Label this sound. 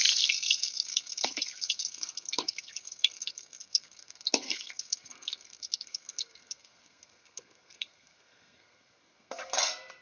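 frying oil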